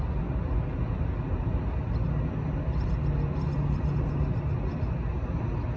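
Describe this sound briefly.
Steady low outdoor rumble.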